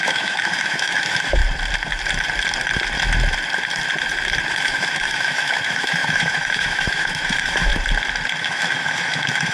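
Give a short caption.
Underwater noise picked up by a submerged camera.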